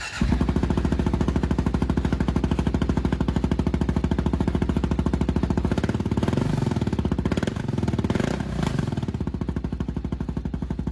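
Kawasaki dual-sport motorcycle's single-cylinder engine cold-started through an aftermarket muffler with the spark arrestor removed. It cranks briefly and catches under half a second in, then runs at an even, pulsing idle. The note wavers a couple of times around the middle, and the engine is shut off at the very end.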